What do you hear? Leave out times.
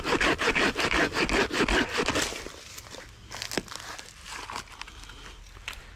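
Corona RazorTooth folding hand saw cutting through a dead pine log for firewood, with quick back-and-forth strokes.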